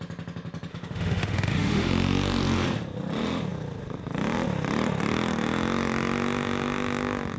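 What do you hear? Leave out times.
Hot-rodded single-cylinder four-stroke go-kart engine (billet flywheel and rod, 265 hot cam) revving up and down several times.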